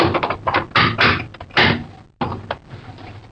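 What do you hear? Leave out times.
Irregular knocks and clatter from tools and parts being handled on a workbench.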